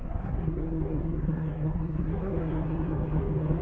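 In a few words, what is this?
aircraft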